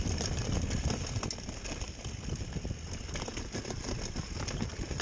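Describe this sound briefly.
Mountain bike running fast down a rough dirt trail: a continuous rumble and clatter of tyres, frame and camera mount shaking over the uneven ground.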